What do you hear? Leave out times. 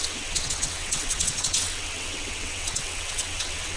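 Computer keyboard typing.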